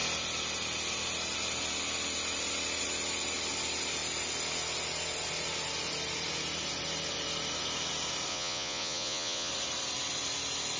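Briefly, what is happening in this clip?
Three-spindle CNC wood lathe running, turning three wooden blanks at once: a steady motor whine mixed with the noise of the cutters taking wood off.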